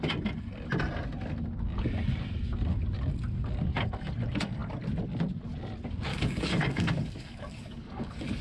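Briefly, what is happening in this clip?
Boat motor running steadily at low speed, with scattered knocks and clicks of gear being handled in the boat.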